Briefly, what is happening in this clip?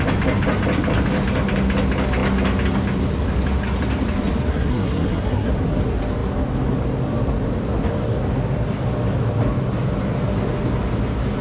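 Log flume ride heard from inside a boat.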